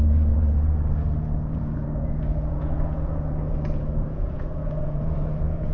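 A motor vehicle's engine running steadily, a low even hum, with a single sharp click about four seconds in.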